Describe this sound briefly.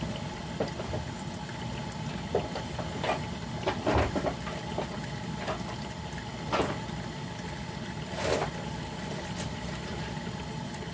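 Thin stream of tap water running steadily into a stainless steel sink. Scattered short knocks and clicks sound over it.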